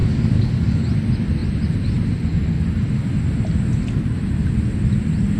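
Steady low outdoor rumble with a thin high steady tone and scattered faint high chirps, all dropping away suddenly near the end.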